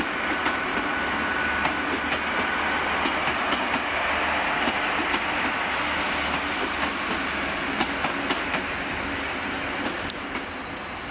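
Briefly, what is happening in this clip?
GWR Class 800 Intercity Express Train running past: a steady rumble and hum with a thin whine and scattered wheel clicks over the rail joints.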